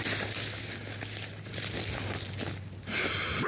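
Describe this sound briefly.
Footsteps crunching through dry grass and leaves.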